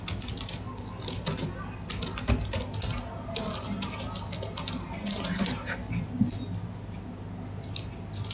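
Typing on a computer keyboard: quick runs of keystrokes broken by short pauses, with a longer pause before a last run near the end, over a faint low hum.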